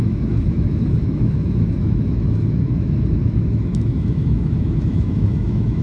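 Boeing 737 cabin noise on approach: a steady low rumble of the jet engines and airflow, heard from inside the cabin, with a faint high steady tone and one small click about three and a half seconds in.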